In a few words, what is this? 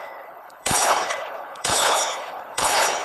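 pistol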